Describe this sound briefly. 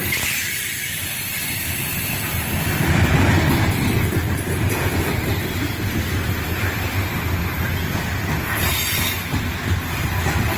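Loaded steel coal gondolas rolling past close by: a continuous heavy rumble of wheels on rail, with clacking and some high flange squeal from the wheels on the curve.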